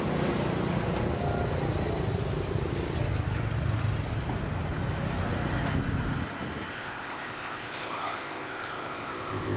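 Road traffic with a low vehicle engine rumble that drops away about six and a half seconds in.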